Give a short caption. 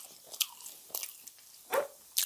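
Close-miked mouth sounds of a person eating spicy noodles with chopsticks: a steady run of short, wet chewing and smacking clicks.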